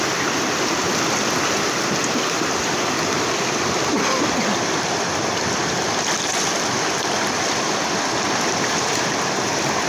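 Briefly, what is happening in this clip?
Silty river rushing steadily past the bank, with a few brief louder noises along the way.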